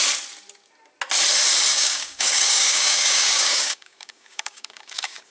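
Ninja countertop blender pulsed to crush ice with milk and Oreo cookies. A short burst at the start is followed by a longer run of about two and a half seconds that cuts off just under four seconds in. Light clicks and knocks come after it.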